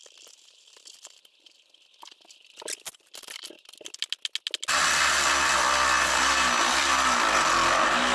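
Hand tools clicking and knocking against the snowmobile's clutch, with a fast run of ratchet clicks, then a power tool runs loudly and steadily from about four and a half seconds in. It is driving a Teflon-taped bolt into the penetrant-filled bolt hole of the primary clutch to press the clutch off the crankshaft hydraulically.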